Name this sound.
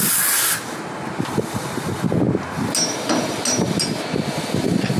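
air hose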